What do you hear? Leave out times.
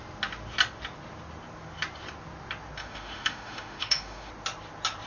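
Irregular metallic clinks and taps of a hand wrench on the fittings of a Willys 4-134 engine as the breather line is worked loose.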